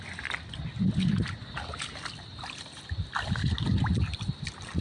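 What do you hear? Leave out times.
People wading through shallow water over a muddy tidal flat, with water sloshing around their feet in irregular low rumbling bursts.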